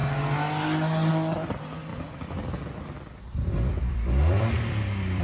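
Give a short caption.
Citroen C1's engine, breathing through its standard air box, pulling hard as the car drives past.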